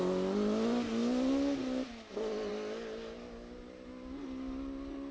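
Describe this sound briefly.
Mk2 Ford Escort rally car engine revving hard through the gears at speed, its pitch repeatedly climbing under full throttle and dropping at each gear change or lift.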